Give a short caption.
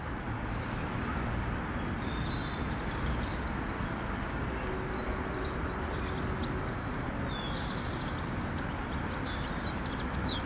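Outdoor ambience fading in: small birds chirping and twittering over a steady low background noise.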